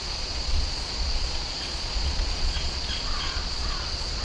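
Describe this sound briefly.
Steady, high-pitched chorus of evening insects.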